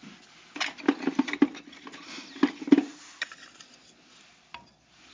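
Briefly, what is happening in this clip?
Kindling sticks clattering and knocking against each other and the metal firebox of a wood stove as the small fire is poked and adjusted, in irregular sharp clicks with a few busier clusters.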